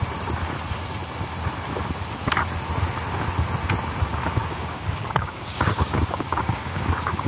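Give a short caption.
Wind buffeting a phone's microphone on a moving motorbike, a steady rush with irregular gusty thumps over the low running of the bike and its tyres on the road.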